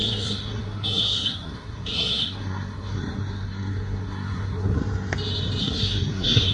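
A high-pitched beeping: three beeps about a second apart, then a broken, quicker run of beeps a few seconds later, over a steady low hum.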